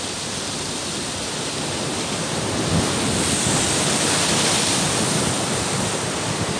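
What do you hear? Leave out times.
Ocean surf breaking against and washing over rocks.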